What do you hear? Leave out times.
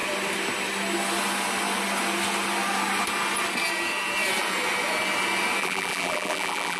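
Electric centrifugal juicer running, its motor humming steadily as celery stalks and Chinese cabbage are pressed down the feed chute with the pusher and shredded.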